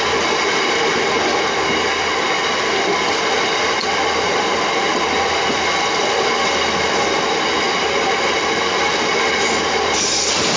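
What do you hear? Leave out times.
Freight train hopper wagons rolling past close by: wheels running on the rails with a steady ringing squeal and a few short hisses.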